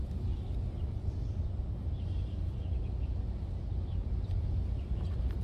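Open-air ambience: a steady low rumble with faint bird chirps scattered through it, and a few light clicks near the end.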